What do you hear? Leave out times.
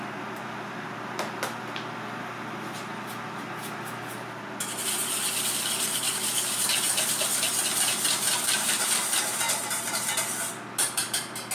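Wire whisk beating oil in a stainless steel bowl.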